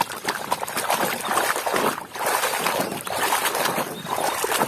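Muddy water sloshing and splashing in a plastic basin as a toy cement mixer truck is swished and scrubbed through it by hand, with a brief pause about two seconds in.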